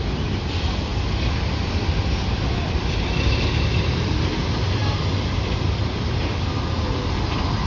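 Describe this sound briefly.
Steady road traffic from cars and trucks moving along a busy road: a continuous, even noise, heaviest at the low end.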